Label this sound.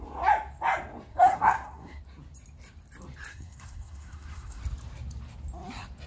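dog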